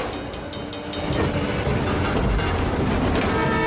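Film sound of a train at a railroad crossing during a street race: a heavy low rumble of the train, then its horn sounding steadily from about three and a half seconds in.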